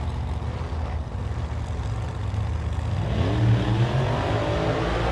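Pro Modified drag cars' V8 engines idling with a lumpy, pulsing rumble. About three seconds in, an engine revs, rising in pitch, and holds at the higher speed.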